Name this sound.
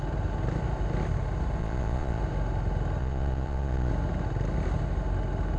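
dirt bike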